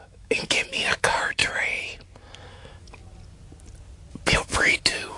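A man whispering close to a clip-on microphone, in two stretches with a pause between, over a steady low hum.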